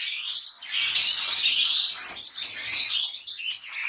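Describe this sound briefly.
Many goldfinches and canaries in an aviary singing and chirping all at once, a dense, continuous chorus of overlapping high twitters and trills.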